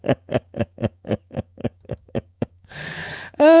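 A man laughing hard in a long run of short, evenly spaced pulses, about four a second, that gradually fade, then a gasping breath in near the end.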